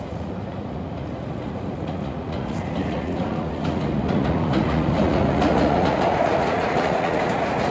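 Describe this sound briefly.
R142A subway train running express through the station without stopping.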